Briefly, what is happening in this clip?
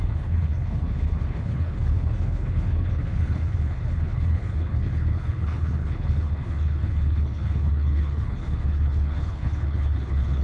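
Low, steady drone of a passenger boat's engines under way.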